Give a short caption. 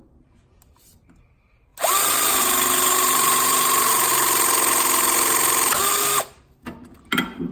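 Electric pipe press tool with TH25 jaws crimping a 25 mm brass press fitting onto multilayer (MLCP) pipe.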